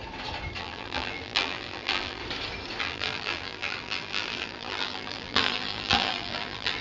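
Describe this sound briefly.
Wire-hoop kinetic sound sculpture tumbling across paving stones, clattering and clinking irregularly throughout, with short ringing tones.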